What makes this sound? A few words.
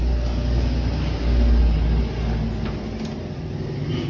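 engine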